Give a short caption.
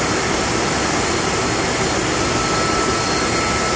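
Refrigeration compressor machinery running steadily: a continuous loud mechanical roar and hiss with thin, steady high whines, unchanging throughout.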